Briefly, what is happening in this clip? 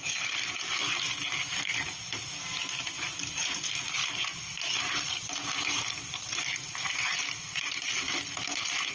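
Steel spoon clinking and scraping against a steel pot as crab pieces are stirred in thick masala paste, with many irregular sharp clicks. A light sizzle of frying runs underneath.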